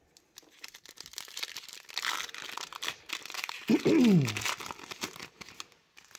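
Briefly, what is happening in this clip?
A foil trading-card pack is torn open and its crinkly wrapper crumpled as the cards are pulled out.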